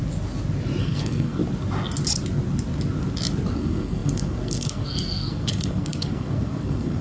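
Plastic joints of a Transformers Masterpiece MP-39 Sunstreaker figure clicking and ratcheting as its parts are folded and swung during transformation: a scatter of faint, short clicks over a low background hush.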